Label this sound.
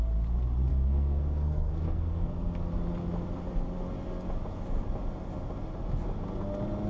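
car engine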